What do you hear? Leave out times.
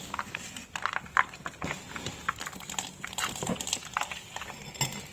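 A steel spoon scrapes and clinks against a stainless steel pan while melted ghee is poured through a metal mesh strainer.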